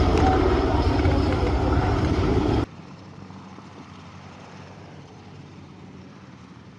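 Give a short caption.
Military helicopter rotors and engines running close by as it hovers.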